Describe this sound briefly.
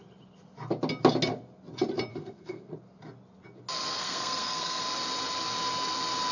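Angle grinder with a thin cut-off disc cutting through a metal rod.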